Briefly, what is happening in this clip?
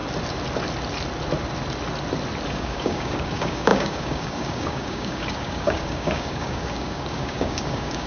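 Tomato pasta sauce sizzling and simmering in a pan: a steady hiss with scattered small pops and ticks.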